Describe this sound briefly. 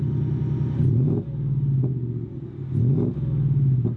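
Whipple-supercharged 5.0 L Coyote V8 of a Ford F-150 idling through an MBRP aftermarket exhaust, loud and steady, with about six quick blips of the throttle that rise and fall back to idle.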